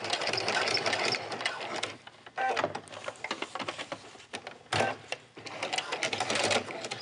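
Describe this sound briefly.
Electric sewing machine with a walking foot stitching through a folded fabric strap, running in short bursts that stop and start as the stitching pivots at the corners of a square. A sharp click comes a little before the machine starts its last run.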